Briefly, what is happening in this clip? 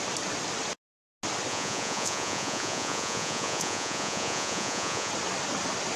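Shallow rocky stream rushing over stones, a steady even hiss of running water, with a few faint clicks.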